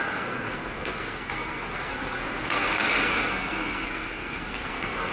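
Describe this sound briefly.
Ice hockey play on an indoor rink: a few sharp clicks of sticks striking the puck.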